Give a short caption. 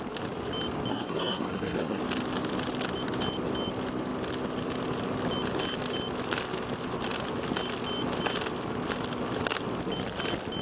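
Road and engine noise inside a moving car, steady throughout, with a low hum that comes in for stretches.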